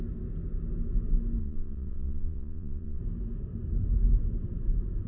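Car driving: a steady low rumble of road and engine noise.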